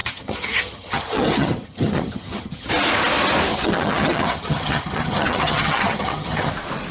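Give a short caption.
Wallpaper-faced drywall panels being pulled off wooden studs, breaking and tearing in irregular bursts of crunching and scraping.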